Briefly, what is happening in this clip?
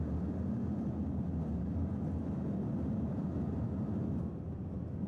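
Steady low rumble of an electric train running on the JR Nara Line, heard from inside the train.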